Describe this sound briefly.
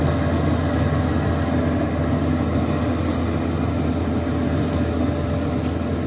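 Kubota rice combine harvester running steadily while it cuts and threshes, a continuous engine drone that grows slightly fainter as the machine moves off across the field.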